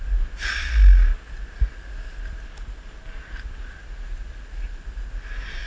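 Low wind rumble on the camera microphone, louder about a second in, with two short rustles of braided climbing rope and webbing being handled close to the microphone: one about a second in and one near the end.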